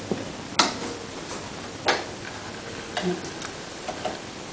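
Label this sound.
clicks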